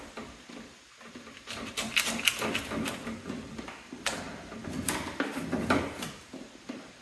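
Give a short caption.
Irregular clunks, clicks and rustling from parts and tools being handled and moved.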